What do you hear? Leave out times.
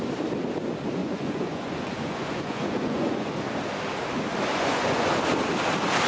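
Heavy storm-swell surf crashing against a seawall, a continuous churning rush of breaking water with wind buffeting the microphone.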